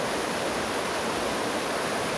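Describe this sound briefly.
Steady, even rushing noise of the outdoor background, with no distinct events.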